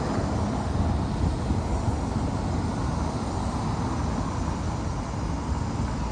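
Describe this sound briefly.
City road traffic: cars driving past on a cobbled street, a steady rumble of engines and tyres.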